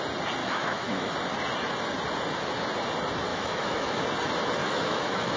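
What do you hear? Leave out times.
Ocean surf washing over a rocky shoreline: a steady rush of water.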